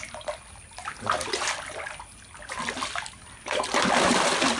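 Water splashing as a large giant gourami thrashes at the surface while held in a man's hands, in a few bursts, the biggest and loudest about four seconds in.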